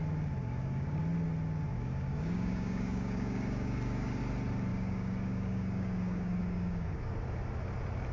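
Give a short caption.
5.2 Magnum V8 accelerating under way, its pitch rising.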